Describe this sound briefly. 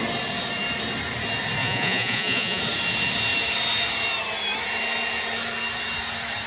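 Milwaukee M18 cordless blower running steadily at full speed with a high whine, blowing water off a wet boiler control.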